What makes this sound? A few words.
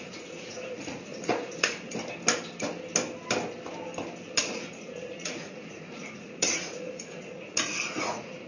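spatula and pan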